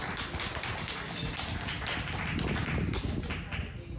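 Applause from a small audience: many hands clapping in an irregular patter of sharp claps that thins out near the end.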